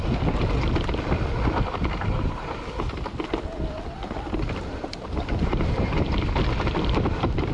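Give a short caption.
Wind buffeting the microphone of a mountain bike's handlebar camera as it rides fast down a dirt forest trail, with the rumble of the tyres on the ground and frequent small knocks and rattles from the bike over roots and bumps.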